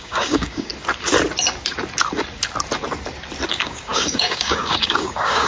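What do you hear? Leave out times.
A person chewing and crunching mouthfuls of stir-fried pickled sour long beans with meat and lettuce, with repeated sharp mouth clicks and bites.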